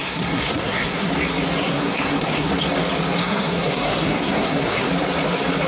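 Jakks Pacific Hulk Smash RC toy vehicle's small electric motor and plastic gearing whirring steadily as the toy spins in place, with light scattered clicks.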